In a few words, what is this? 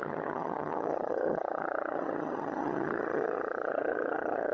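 light aircraft engine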